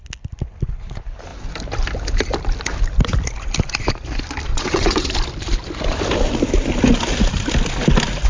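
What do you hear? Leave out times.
Water sloshing in a plastic five-gallon bucket holding live trout as it is carried, over a steady low rumble with scattered handling knocks.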